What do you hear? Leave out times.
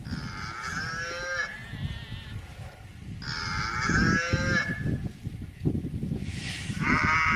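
Cows mooing.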